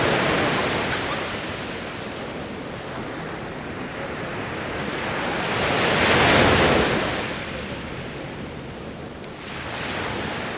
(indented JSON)
{
  "title": "Six-Fours-les-Plages, France - Ile des Embiez",
  "date": "2019-05-30 15:10:00",
  "description": "Ile des Embiez - plage\nambiance\nZOOM H6",
  "latitude": "43.07",
  "longitude": "5.78",
  "altitude": "17",
  "timezone": "Europe/Paris"
}